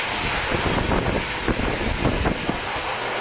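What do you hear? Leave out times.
Pet grooming dryer blowing air through its hose onto a cat's fur: a steady rushing hiss, with uneven low rumbles where the air stream buffets the microphone.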